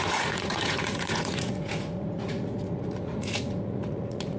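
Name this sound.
card pack wrapper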